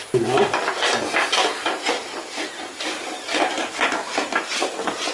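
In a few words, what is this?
brass rod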